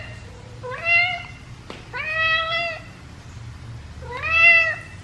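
Domestic cat meowing over and over: three drawn-out meows about a second or two apart, each rising in pitch at the start, with the tail of another at the start. The cat is worked up and agitated, "just losing it".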